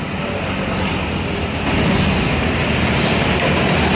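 SM Sport FE3's 400cc two-cylinder DOHC engine idling steadily.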